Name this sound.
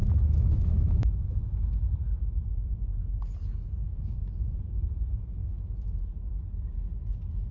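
vehicle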